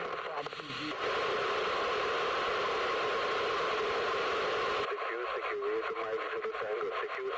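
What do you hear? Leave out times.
Icom IC-2730A FM transceiver with its squelch open, receiving a Space Station pass: steady loud hiss throughout.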